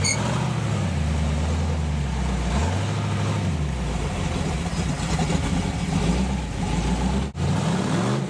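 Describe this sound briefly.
Early Ford Bronco's engine revving up and down under load as the truck crawls over rocks and roots.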